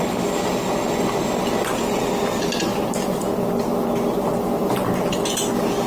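Fork and knife clicking and scraping on a plate while French toast is cut up, a handful of light clicks over a steady low background hum.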